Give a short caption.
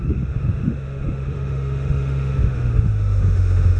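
Case IH 1056 XL tractor's six-cylinder diesel engine running steadily under load while pulling a four-furrow plough.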